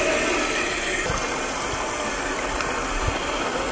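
Creek water rushing steadily. The whine of the RC crawler's 550 21T electric motor fades out in the first half second, leaving the water alone.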